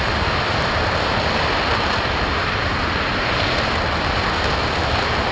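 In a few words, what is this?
rocket engine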